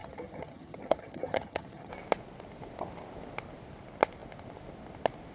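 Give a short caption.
Wood fire crackling in a Tentipi Firebox Hekla 7 steel box stove: irregular sharp pops and snaps over a faint hiss.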